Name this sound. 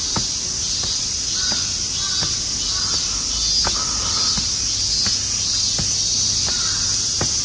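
insects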